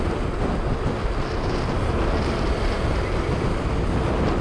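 Motorcycle riding along at speed, heard mainly as a steady rush of wind buffeting the microphone, with engine and road noise underneath.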